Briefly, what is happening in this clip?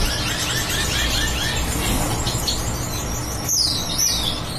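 Caged zebra finches calling.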